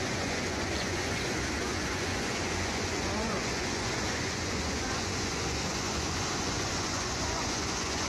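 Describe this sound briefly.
River rapids rushing steadily over and between large boulders, a continuous roar of white water.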